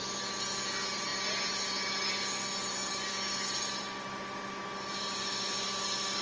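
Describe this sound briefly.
Steady industrial machinery hum with several held tones.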